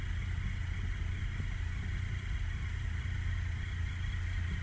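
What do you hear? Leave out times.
Triumph adventure motorcycle's three-cylinder engine running steadily at low speed.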